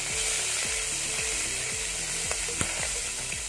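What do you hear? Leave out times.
Hot oil sizzling steadily in a nonstick frying pan as dried shrimp fry.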